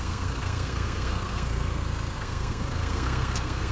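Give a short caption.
Off-road 4x4's engine running with a steady low rumble under a broad rushing noise, with a couple of faint clicks.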